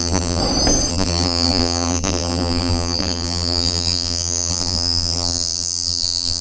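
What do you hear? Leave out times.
Amtrak Silver Star passenger cars rolling slowly through a crossing, with a steady low rumble and wheels clicking over the rail joints.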